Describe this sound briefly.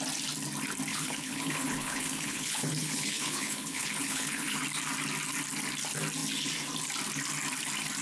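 Water running steadily from a bathroom tap, with a few faint brief knocks.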